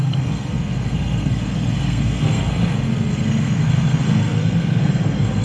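A steady low rumble of background machinery or traffic, with a few sharp clinks of a metal spoon against a small glass bowl near the end.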